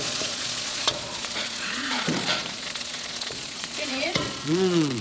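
Fried rice sizzling in a hot wok while a ladle stirs and scrapes it, with scattered clicks of the ladle against the pan. A person's voice sounds briefly near the end.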